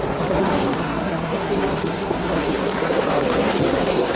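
Steady wash of seawater lapping at the shore.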